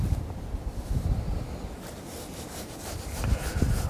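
Low, gusty rumble of wind on the microphone.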